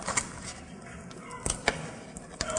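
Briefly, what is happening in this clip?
Scattered light clicks and taps, a few in quick clusters, with faint voices murmuring in the background.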